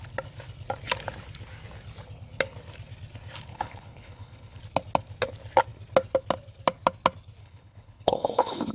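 Wooden spoon stirring chunks of potato, carrot and peas in a clay pot, knocking against the clay sides again and again, with a quick run of knocks about four and a half to six and a half seconds in. A steady low hum lies under it, and a short sound falling in pitch comes near the end.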